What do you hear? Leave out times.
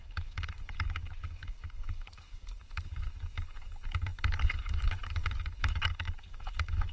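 Mountain bike riding fast down a rough gravel and stone singletrack, heard from a camera mounted on the handlebar: tyres crunching over the trail and the bike and mount rattling, over a heavy wind rumble on the microphone.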